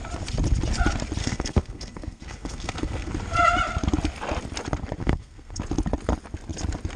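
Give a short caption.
Mountain bike rattling and thudding over a rocky, rough trail on a fast downhill: tyres, suspension and frame taking rapid knocks, with rumble on the microphone.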